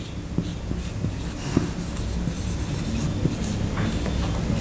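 Marker pen writing on a whiteboard: faint short scratching strokes with small ticks as the tip meets the board.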